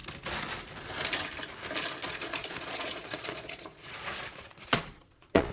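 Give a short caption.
Small electric food chopper pulsed in short bursts to grind vanilla wafers into coarse crumbs.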